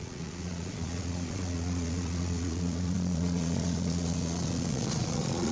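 A motor engine droning steadily, growing louder about a second in.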